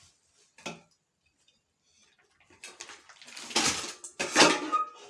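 Stainless steel pots and glass pot lids clanking and scraping against each other as they are lifted out of a box of nested cookware. There is one light knock about half a second in, then after a short lull a series of loud metallic clanks with brief ringing.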